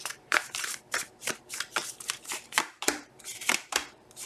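A deck of tarot cards being shuffled hand to hand: quick irregular slaps and flicks of card on card, three or four each second.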